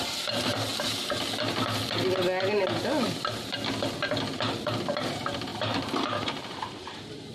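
Green chillies and curry leaves sizzling in bubbling melted milk cream while a wooden spatula stirs and scrapes the pot in quick repeated strokes. A brief spoken word comes about two seconds in, and the sound dies down near the end.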